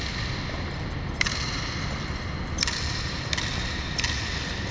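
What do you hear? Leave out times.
Honour guards' boots marching in step on a hard polished floor.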